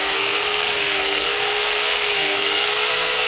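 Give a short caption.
Angle grinder fitted with a wire cup brush, running and scrubbing rust and old paint off a rusty metal finial. A steady motor whine sits over a harsh wire-scratching hiss.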